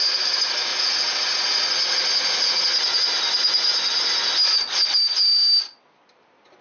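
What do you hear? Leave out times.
Cordless drill boring into a broken steel bolt in an exhaust header flange.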